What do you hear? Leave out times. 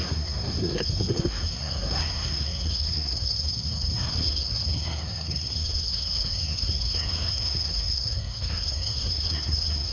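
Insects droning steadily at a high pitch.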